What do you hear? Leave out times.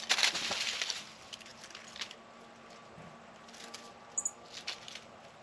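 Light taps, scrapes and rustles of small animals feeding at a plate of peanuts.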